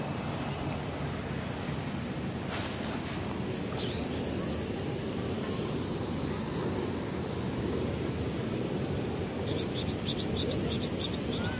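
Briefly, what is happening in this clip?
Insects chirping in a fast, even, high-pitched pulse that never stops.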